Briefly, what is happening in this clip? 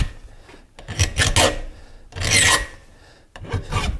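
Flat file rasping across the depth gauges (rakers) of a Husqvarna saw chain, two strokes on each raker, to lower them after the cutters were ground well back.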